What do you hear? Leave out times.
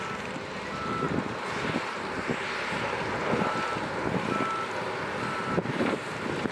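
Heavy earthmoving machinery running with a dense clatter of knocks.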